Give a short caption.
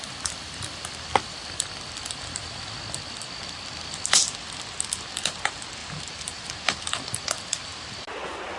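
Scattered sharp clicks and cracks at irregular intervals over a faint steady hiss.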